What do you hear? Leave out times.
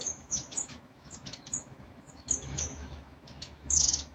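Long-tailed tits calling: many short, very high, thin calls, some coming in quick runs, at irregular intervals.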